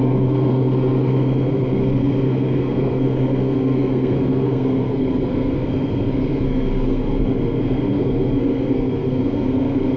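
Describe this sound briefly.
Honda Gold Wing motorcycle engine running steadily at cruising speed, heard from on the bike.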